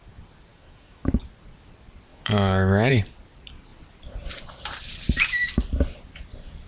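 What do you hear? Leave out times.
A sharp click.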